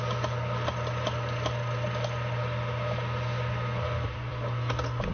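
Metal lathe running steadily with a drill bit in the tailstock boring into the spinning workpiece, a strong low hum with faint ticks from the chips. Near the end the steady hum breaks up briefly.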